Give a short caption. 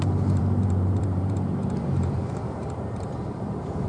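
Low, steady engine rumble that swells and eases a few times, with a few faint clicks.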